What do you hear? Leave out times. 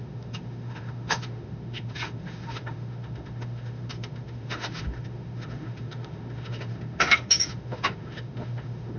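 Hand work on a GM 5.3L LS V8's ignition parts: scattered clicks, knocks and rubbing as spark plug wires and coil packs are pulled loose.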